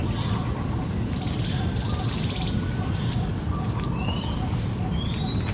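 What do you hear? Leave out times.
Many small birds chirping, short quick rising calls overlapping one another, over a steady low rumble, with a few sharp clicks.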